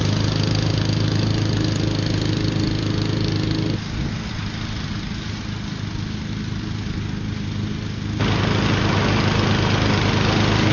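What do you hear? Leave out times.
Honda walk-behind gas lawn mower engine running steadily while cutting tall grass.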